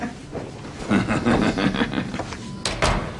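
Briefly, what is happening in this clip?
A man pulling off a canvas jacket and tossing it and his cap onto a hospital bed: clothing rustling in stretches.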